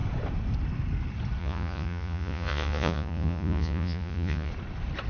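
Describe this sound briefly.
Steady wind buffeting the microphone on a small boat at sea, with water slapping the hull. A few short, sharp sounds break through.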